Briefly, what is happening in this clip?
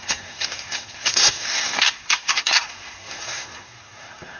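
Footsteps crunching through dry fallen leaves, heard as scattered short crackles and clicks with handling of a handheld camcorder.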